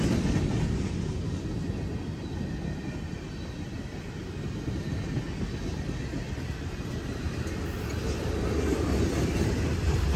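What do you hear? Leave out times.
Freight train cars (covered hoppers and tank cars) rolling past close by: a steady rumble with the clickety-clack of wheels over the rail joints, swelling louder a few times as the cars go by.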